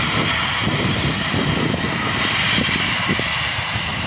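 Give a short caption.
Airliner jet engines running at taxi power: a steady high whine over a fluctuating low rumble.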